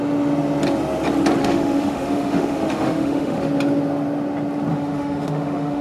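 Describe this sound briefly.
Kobelco 135SR excavator's diesel engine and hydraulics running steadily under load as it digs, lifts and swings, a steady hum that shifts slightly in pitch.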